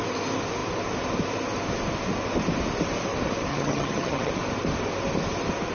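Steady fan noise, with soft bumps and cloth rustling in the middle as a saree is lifted and shaken out.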